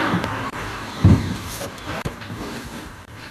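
Handling noise: one sharp knock about a second in, with faint rustles and small clicks around it that die away toward the end.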